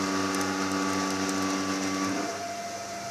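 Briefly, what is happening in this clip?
Kyocera MFH high-feed milling head, a five-insert 50 mm cutter at 1100 rpm, taking shallow fast passes across hardened stainless steel on a CNC mill.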